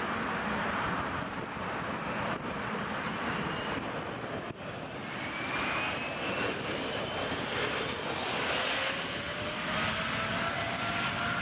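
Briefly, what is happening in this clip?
Air Canada Boeing 777-300's twin GE90 turbofan engines spooling up for takeoff.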